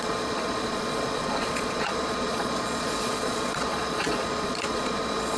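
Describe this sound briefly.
Scattered light clicks and taps as transformer leads are desoldered from a circuit board with a soldering iron, about seven in all, over a steady hum.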